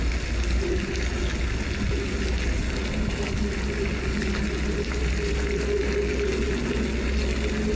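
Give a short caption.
Steady rushing, water-like background noise with a faint low hum underneath.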